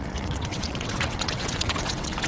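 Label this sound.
swans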